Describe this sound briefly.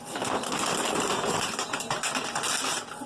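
Tissue paper crinkling and rustling as it is pulled out of a paper gift bag, with several sharper crackles.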